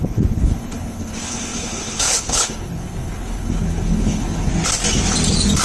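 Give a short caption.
Metal tools and parts clinking and knocking as a scooter's front wheel and axle are refitted, with scattered sharp clicks over low rumbling handling noise and a low steady hum.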